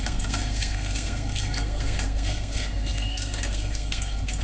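Water pouring steadily from a steel jug into a colander of kodo millet flakes, with a hand stirring and rubbing the flakes to rinse them.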